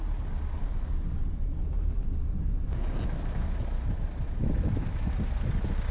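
Steady low rumble of engine and road noise inside the cab of a Sprinter motorhome driving along, with a brief click about two and a half seconds in.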